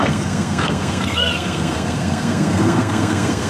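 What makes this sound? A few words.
outboard motor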